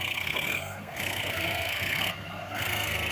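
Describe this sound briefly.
Tractor three-cylinder diesel engines working hard under load as a Massey Ferguson 7250 DI tows a Swaraj 744 and its rotavator, bogged in wet mud. The engine sound comes in repeated surges.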